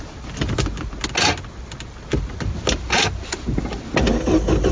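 A few sharp clicks and rattles of the key and controls being handled, then near the end a low rumble as the Citroën's turbo petrol engine is started, the last step of a scan tool's fuel-pressure adaptation procedure.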